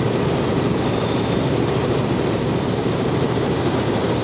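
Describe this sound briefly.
Robinson R44 Clipper II helicopter in flight, heard from inside the cabin: its six-cylinder Lycoming piston engine and rotor running steadily at cruise power. The noise is loud and even.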